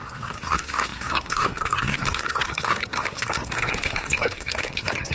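Two small dogs lapping water from a collapsible silicone bowl: quick, irregular wet laps.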